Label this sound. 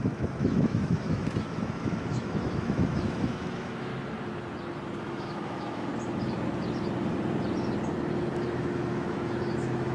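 wind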